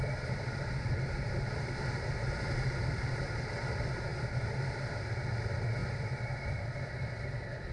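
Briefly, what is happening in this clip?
Motorcycle engine running steadily at cruising speed, mixed with wind rushing over the microphone.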